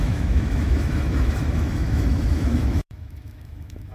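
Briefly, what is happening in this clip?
Freight train cars rolling past at close range, a loud steady rumble of wheels on rail.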